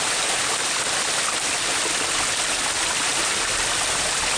Aniseed Valley Road, Aniseed Valley, New Zealand - Waterfall
Water gently making its way down the rock-face to a small pool. Australian sheep dog in the background